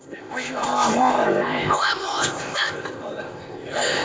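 Several people chatting at once in a room, no single voice clear; the voices fade in after a brief silence at the start.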